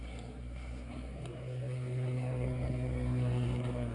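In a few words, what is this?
motorcycle engine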